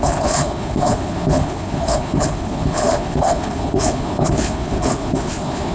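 Coloured pencil scratching on paper in faint, short strokes, about two a second, drawing thin branch lines.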